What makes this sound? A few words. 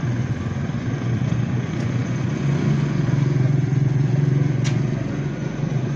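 vehicle engine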